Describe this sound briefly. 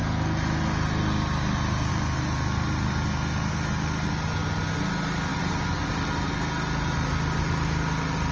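2003 Great Dane 52-inch stand-on mower's engine running steadily at full throttle while its blades cut through tall, thick grass, working hard under load.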